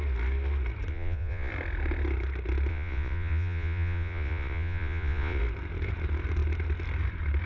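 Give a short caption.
Enduro dirt bike engine running under changing throttle as the bike rides a rough, muddy track, with a heavy low rumble.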